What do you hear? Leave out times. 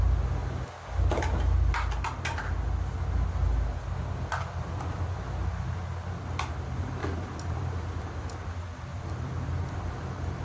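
A steady low rumbling hum, with a few sharp clicks and knocks from items being handled while cleaning.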